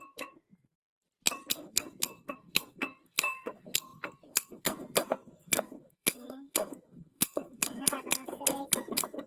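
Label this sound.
ratchet wrench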